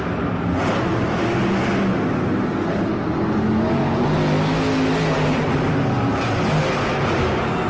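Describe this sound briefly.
Monster trucks El Toro Loco and Madusa racing, their supercharged V8 engines revving hard, the pitch rising and falling as they accelerate and let off.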